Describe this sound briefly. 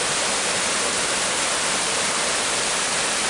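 Water rushing down a rocky river cascade: a steady, even hiss.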